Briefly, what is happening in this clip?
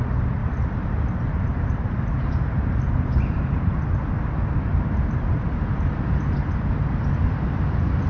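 Outdoor ambience.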